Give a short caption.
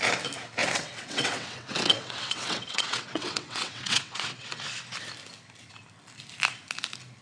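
Serrated bread knife sawing through a crusty bread roll on a plate.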